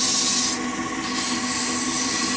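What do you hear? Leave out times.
A folded paper pad held against a maple spindle turning on a wood lathe, rubbing with a steady hiss over the lathe's hum.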